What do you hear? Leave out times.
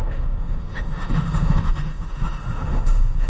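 Gravity-driven mountain coaster sled running down its steel tube rails: a steady low rumble from the wheels, with scattered rattles and clacks.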